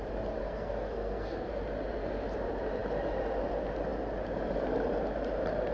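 Steady urban background noise, a continuous low rumble like traffic, with no distinct events.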